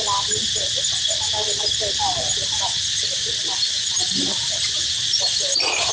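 Steady high-pitched drone of insects. Near the end come several close rustles and knocks at the microphone, mixed with a few short high chirps, as a macaque reaches at the phone.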